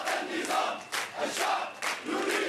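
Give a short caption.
A large crowd of protesters chanting a slogan in unison, in loud rhythmic pulses, with hand clapping keeping the beat.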